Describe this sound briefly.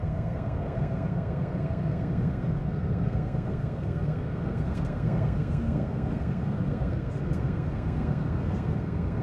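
Joetsu Shinkansen bullet train heard from inside the passenger cabin while running on the line: a steady rumble of the running train with a faint steady whine over it.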